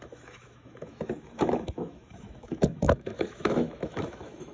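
Handling noise: several sharp knocks and scuffs as the plastic blister pack of a toy monster truck is picked up off the table and the phone is moved.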